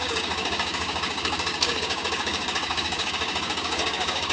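Farm tractor's diesel engine running steadily at low revs, a fast, even chugging.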